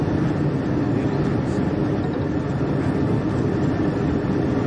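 Steady low rumble and hiss inside a parked police car's cabin, with no sharp events.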